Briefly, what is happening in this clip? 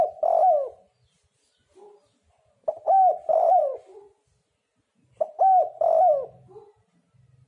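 Spotted dove cooing.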